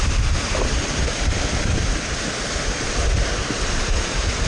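Steady rush of a fell beck tumbling down a series of small rocky waterfalls, with wind buffeting the microphone in uneven low gusts.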